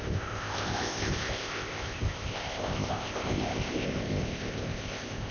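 Sea waves washing against shoreline rocks, a rushing hiss that swells about half a second in, with wind buffeting the microphone.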